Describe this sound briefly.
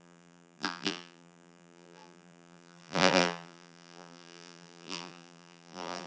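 Parts and tools being handled on a workbench.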